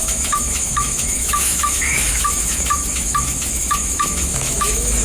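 A steady high insect-like trill, with light ticks repeating about three times a second and a low note that comes and goes.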